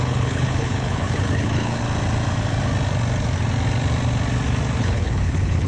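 ATV engine running steadily at low speed while riding along a muddy trail, with no hard revving.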